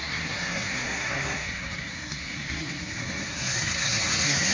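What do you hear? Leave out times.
Vintage car engines running at low revs as a slow procession of classic cars moves past.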